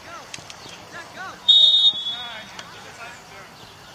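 One short blast of a referee's whistle about two seconds in, a steady high tone, over scattered shouts from players and spectators.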